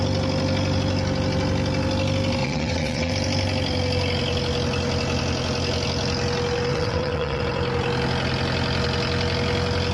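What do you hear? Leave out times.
Fishing boat's engine running steadily while under way, a constant low drone with a steady higher tone over it.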